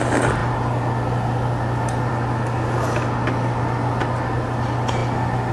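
A slurp of naengmyeon cold noodles and broth from a steel bowl, ending about half a second in. Then a steady low hum fills the room, with a few light clicks of metal chopsticks against the steel bowl.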